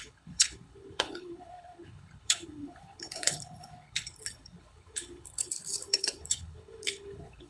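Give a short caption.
Crispy fried dried milkfish torn apart by hand and eaten close to the microphone.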